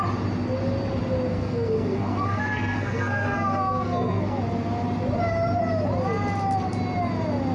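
Two cats in a face-to-face standoff, yowling: long, wavering, drawn-out wails that rise and fall in pitch, several in a row with short pauses between them. It is the threat yowling of cats squaring off before a possible fight.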